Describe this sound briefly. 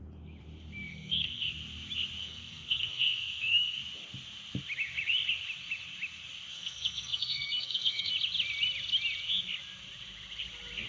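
Birds chirping and twittering, many quick overlapping calls with short rising and falling sweeps.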